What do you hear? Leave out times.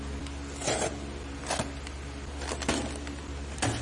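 A box cutter's blade slitting the seals of a small cardboard box.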